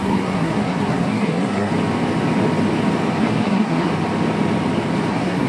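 Steady whirring machine hum with a faint constant tone in it, unchanging throughout.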